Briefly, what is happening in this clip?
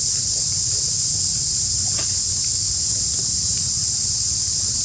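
Steady high-pitched insect chorus in the surrounding forest.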